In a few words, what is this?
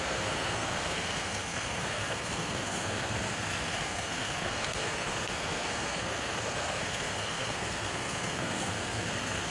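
rushing noise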